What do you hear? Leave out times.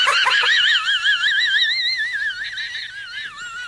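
Bursts of high-pitched laughter, on and off.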